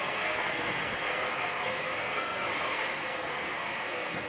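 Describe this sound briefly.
Train of coaches hauled by a steam locomotive rolling slowly past along the platform as it arrives, with a loud, steady hiss of steam escaping beneath the coaches and faint, thin, steady squeals.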